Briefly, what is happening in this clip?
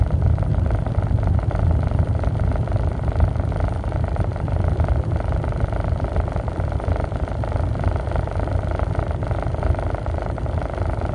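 Steady road and engine noise inside the cabin of a vehicle driving at highway speed: a constant low rumble with tyre hiss over it.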